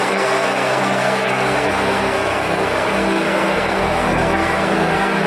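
A large congregation praying aloud all at once, a dense steady hum of many voices with no single voice standing out. Low sustained chords sound beneath it and change pitch twice.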